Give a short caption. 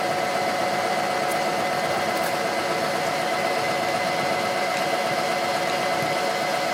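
Milling machine spindle running at a steady speed with a drill bit in it, a constant whine over the machine noise.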